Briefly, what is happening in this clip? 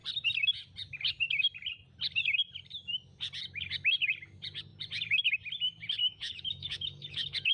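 Sooty-headed bulbul (kutilang) chattering: a fast, nearly unbroken run of short bright chirps.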